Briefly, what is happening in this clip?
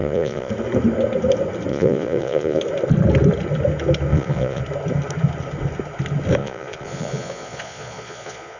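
Scuba diver breathing through a regulator underwater.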